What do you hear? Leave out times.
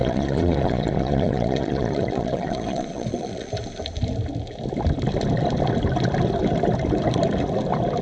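Underwater sound through a GoPro housing.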